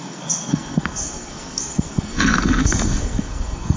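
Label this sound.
outdoor ambience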